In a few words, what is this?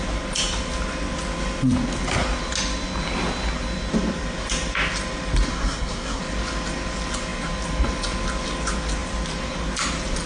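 eating utensils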